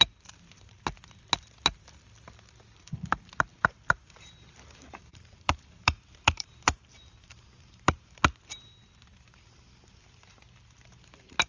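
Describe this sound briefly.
Carving axe hewing a green sugar maple spoon blank held upright on a chopping stump.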